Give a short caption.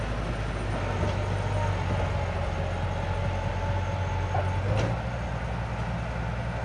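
Heavy diesel earthmoving machinery running steadily.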